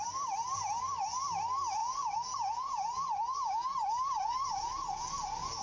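Ambulance siren sounding a fast, steady yelp, its pitch sweeping up and back about three to four times a second.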